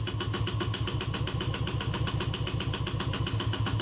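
A Honda NSR 125 R two-stroke being cranked on its electric starter: a steady, rapid, even pulsing that goes on without the engine catching, after the bike has stood unused for months.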